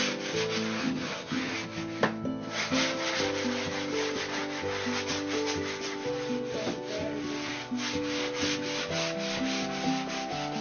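A sanding sponge rubbed by hand over a primed drywall patch in rhythmic back-and-forth strokes, with a brief pause about one and a half seconds in. The sanding knocks down the grain that the primer has raised on the patch.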